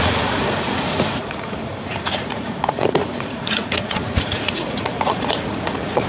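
A steady hiss of flame or sizzling that stops about a second in, followed by scattered light clicks and taps.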